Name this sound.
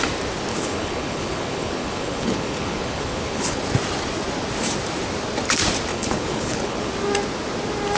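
wood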